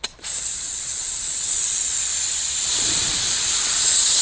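A man's hiss through clenched teeth, imitating a skyrocket's fuse fizzing. It follows a short click, starts about half a second in, is steady and high, and grows a little louder near the end.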